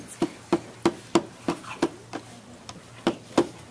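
Slow, sparse hand clapping, about three claps a second, with a short pause a little past the middle.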